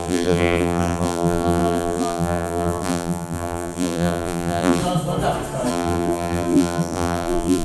Altenessen - Nord, Essen, Deutschland - stauder klause
Essen, Germany, 19 July 2014, 23:30